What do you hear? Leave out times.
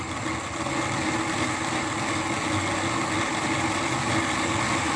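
Märklin H0 BR 247 Vectron model locomotive running on a rolling-road test stand, its motor and the rollers whirring steadily. The whir grows louder throughout as the locomotive is stepped up through its speed steps during a speed-curve measurement, running in reverse.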